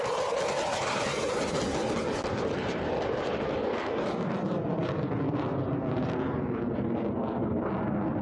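Jet noise from a Eurofighter Typhoon's twin EJ200 turbofans at high power as it flies past low, a loud, continuous, rough sound with a crackle running through it.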